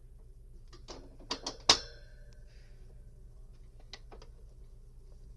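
Clicks and rattles of a plastic small-pet cage being handled. The loudest is one sharp clack about one and a half seconds in that rings briefly, and a lighter click follows a couple of seconds later.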